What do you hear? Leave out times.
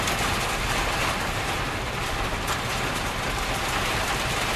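Steady rain falling on window glass, with a continuous low rumble of freeway traffic underneath and a few light drop ticks.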